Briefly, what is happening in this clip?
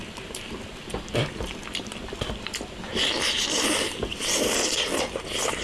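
Close-up eating sounds: a man chewing and slurping mouthfuls of stewed snakehead fish and rice in irregular bursts, with occasional sharp clicks of chopsticks against the bowl.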